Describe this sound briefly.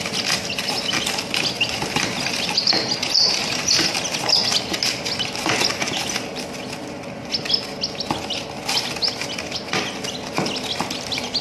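Serama chicks pecking crumbled feed off newspaper: irregular light, crunchy taps.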